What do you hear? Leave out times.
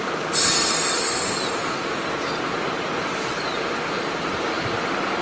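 Class 317 electric multiple unit running slowly into a station platform, a steady rumble of wheels on rail.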